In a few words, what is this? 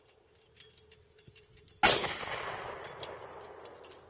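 gunshot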